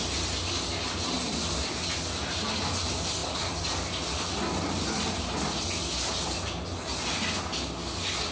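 Water from a handheld shower sprayer hissing and splashing onto a dog as it is bathed, a steady spray with a few brief splashes.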